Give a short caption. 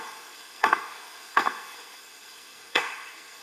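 Bushcraft knife being batoned through firewood on a chopping block to split kindling.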